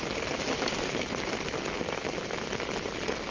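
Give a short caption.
Steady rain: an even wash of many small raindrops that does not change or break.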